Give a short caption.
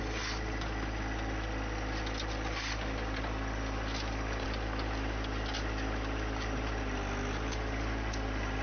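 John Deere 1025R compact tractor's three-cylinder diesel engine running steadily while its front loader scoops dirt and rubble. A few short, sharp clanks come from the loader bucket.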